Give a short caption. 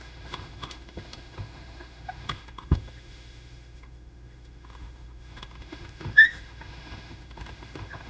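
Hand-cranked pasta roller and sheets of dough being handled: scattered clicks and knocks with soft rustling.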